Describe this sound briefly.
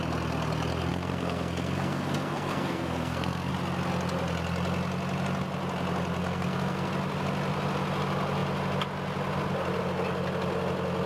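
Ford 640 tractor's four-cylinder gasoline engine running steadily as the tractor is driven.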